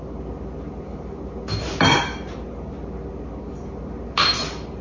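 A measuring cup knocking against glass twice, about two and a half seconds apart, the first the louder, each ringing briefly: sugar being scooped and tipped into a glass mixing bowl a quarter cup at a time.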